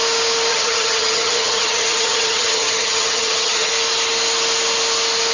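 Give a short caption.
Wood router serving as the spindle of a homebuilt CNC machine, running continuously at high speed with a steady whine over a loud rushing noise.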